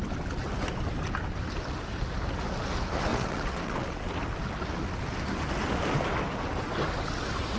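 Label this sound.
water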